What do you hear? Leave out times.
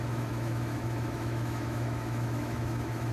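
A steady machine hum.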